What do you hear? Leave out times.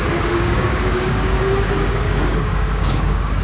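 Interior noise of an Alstom NS-16 rubber-tyred metro train setting off: a steady rumble and hiss.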